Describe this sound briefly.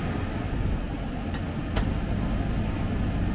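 Land Rover Discovery engine running steadily at crawling speed on a rough forest track.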